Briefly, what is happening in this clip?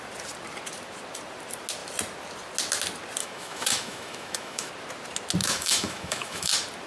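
Irregular small clicks, taps and scrapes of hands and a small tool handling the plastic and metal parts of a laptop's display assembly.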